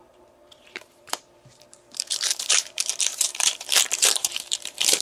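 A 2016-17 Upper Deck Series 2 hockey card pack's wrapper being torn open and crinkled. It makes a rapid, crackling rustle for about three seconds, starting about one and a half seconds in, after a couple of faint clicks.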